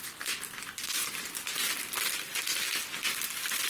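Clear plastic resealable bag being pulled open and handled, crinkling and rustling with a few sharp clicks.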